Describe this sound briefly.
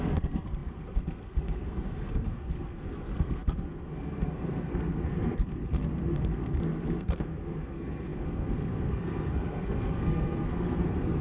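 Steady wind rush and road noise on the microphone of a camera riding in a bicycle criterium at race speed.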